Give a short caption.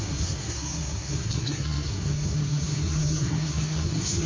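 An engine running steadily with a low, even hum.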